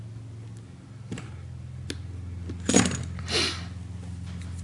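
A few sharp clicks of diagonal cutters snipping at the end of a coax cable, then a metallic clatter with a brief high ring about three seconds in as the cutters are set down, followed by a short softer scrape.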